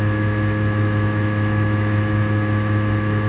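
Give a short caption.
Heller 250 mm exhaust fan running steadily, a motor hum with an airy rush.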